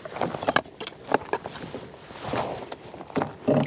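A plastic folding fish-measuring board being opened and handled against a plastic kayak: a string of sharp clicks and knocks, with a short splash of water near the end.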